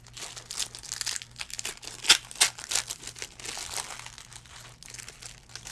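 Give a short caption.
Foil trading-card pack wrappers crinkling and tearing as packs are opened, in irregular bursts, over a faint steady low hum.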